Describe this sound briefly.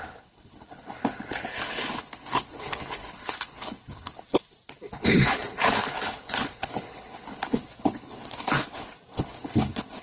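A cardboard shipping box being opened by hand: irregular rustling, scraping and tearing of cardboard and crinkling of packing material, with sharp knocks and clicks here and there.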